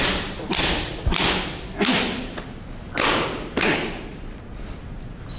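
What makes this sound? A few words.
hand slaps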